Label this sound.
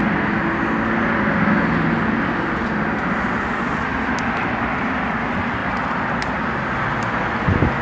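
background noise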